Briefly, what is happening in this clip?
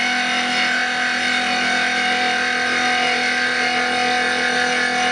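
CNC router spindle running with a steady multi-pitched whine as its 12 mm three-flute end mill cuts along the edge of a board to square it, the gantry moving the spindle across.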